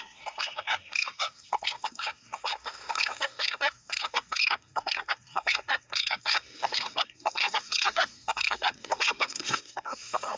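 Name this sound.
chukar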